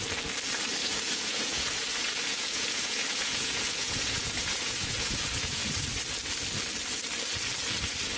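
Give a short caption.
Marinated chicken pieces sizzling steadily in a hot seasoned wok, with a metal wok spatula scraping and tossing them at irregular moments.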